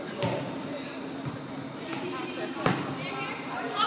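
A volleyball being hit twice, a sharp smack about half a second in and a louder one near the three-second mark, each echoing in the gymnasium, with players' voices underneath.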